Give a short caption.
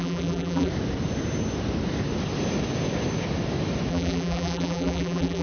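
Airbus A380 jet engines running.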